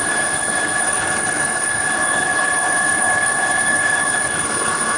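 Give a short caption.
Helicopter turbine and rotor heard from inside the cabin as it lifts off and climbs away: dense, loud, even engine and rotor noise with a steady high-pitched turbine whine over it.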